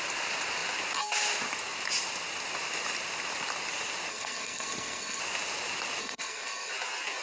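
A PCP air rifle fires once about a second in, a sharp crack followed by a short ringing tone, and fires again right at the end, over a steady hiss of rain.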